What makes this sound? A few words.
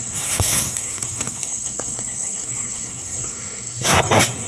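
insects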